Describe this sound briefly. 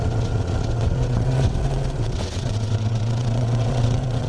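Kawasaki inline-four motorcycle engine heard on board while riding, running steadily under wind rush.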